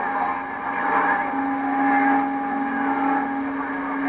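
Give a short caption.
Galaxy CB radio receiving a strong keyed-down carrier that carries no audio: a steady hiss from the speaker with thin steady whistles at several pitches that come and go, the beat tones of other stations.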